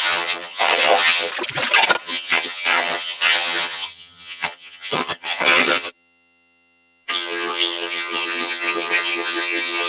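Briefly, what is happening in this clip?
Dishes, pots and mugs clinking and knocking as they are washed by hand.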